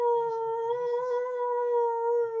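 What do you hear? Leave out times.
Husky howling: one long, unbroken howl whose pitch slowly sinks.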